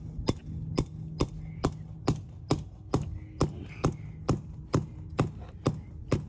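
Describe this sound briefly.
A rubber mallet striking the head of a steel breaker bar, driving it down into hard-packed dirt.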